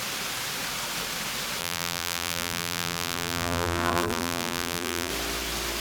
Danjin Rd. 石門區尖鹿里 - the small waterfall
Traffic Sound, In the small mountain next to the waterfall
Sony PCM D50